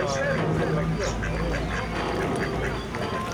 Maribor, Na Otok, landing stage - ambience at river Drava
ambience at river Drava, lovely place, early sunday evening.
Maribor, Slovenia, 27 May 2012, 17:50